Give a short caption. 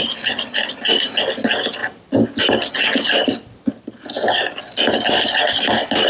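A metal spoon stirring a thick, wet flour-and-water paint paste in a small bowl: a run of quick squelchy scrapes and light clinks against the bowl.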